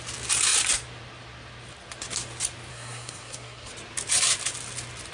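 Ka-Bar Dozier Small folding knife slicing through a sheet of brown kraft paper in a few rasping cuts, the loudest about half a second in, then shorter ones around the middle and near the end. It is an edge test: the blade, never sharpened, is found to be getting a little dull.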